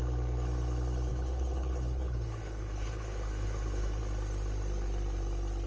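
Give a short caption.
BMW 640i convertible's turbocharged 3.0-litre straight-six cold-starting.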